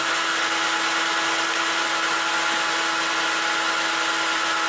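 Cooling fans of an open-case desktop PC running: a steady whir with a faint constant hum.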